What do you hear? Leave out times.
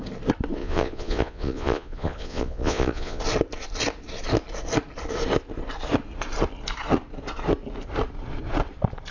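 Close-miked crunching of ice dipped in cola, bitten and chewed in a fast, continuous run of crisp crunches.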